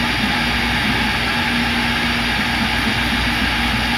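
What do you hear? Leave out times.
CNC router spindle running steadily at high speed while drilling holes in a copper-clad circuit board: a constant machine whine over an even noise, with no change in level.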